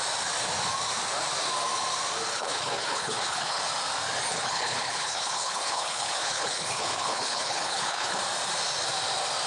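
Several electric RC off-road buggies of the modified class racing together, their motors whining up and down in pitch as they speed up and slow down, over a steady hiss of tyres on the hall floor.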